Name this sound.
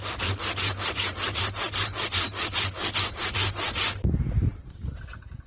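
hand saw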